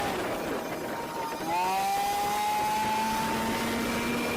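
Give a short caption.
Yamaha 40 hp outboard motor, freshly rebuilt with new piston rings, running and being revved.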